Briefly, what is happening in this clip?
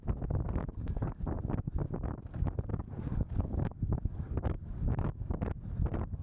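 Loud, steady wind buffeting on the microphone of a camera carried by a jockey on a galloping racehorse, with the horse's hoofbeats on turf underneath.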